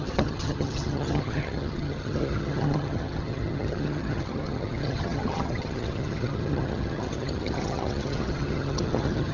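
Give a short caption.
Rushing river rapids and water slapping against a plastic kayak hull, with wind buffeting the camera microphone in low rumbles.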